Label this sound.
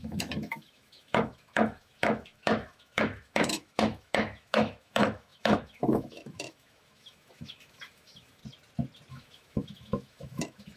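machete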